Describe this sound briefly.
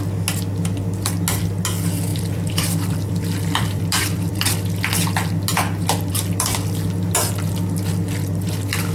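Metal spoon scraping and clinking against a stainless-steel bowl as mango salsa is stirred and mixed, many quick irregular clicks throughout, over a steady low hum.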